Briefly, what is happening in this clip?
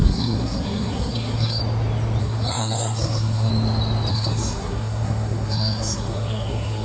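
Woodland songbirds singing and calling.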